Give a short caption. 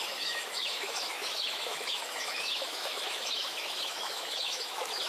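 A chorus of small songbirds chirping and singing rapidly over the steady rush of running water.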